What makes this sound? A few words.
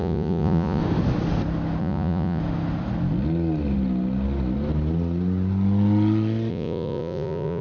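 car engine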